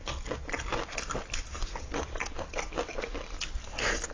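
Close-miked chewing and biting of braised fatty pork: irregular mouth clicks and smacks, several a second.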